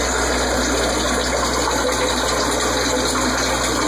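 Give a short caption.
Aquarium water circulation running: a steady rush of moving water that holds even throughout.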